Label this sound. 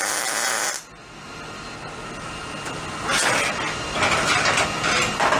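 welder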